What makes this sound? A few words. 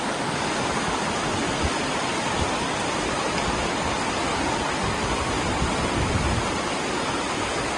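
creek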